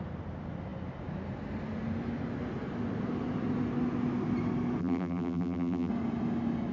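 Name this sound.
diesel locomotive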